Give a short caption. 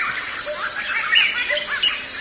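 Forest ambience of many birds chirping over a steady high-pitched drone.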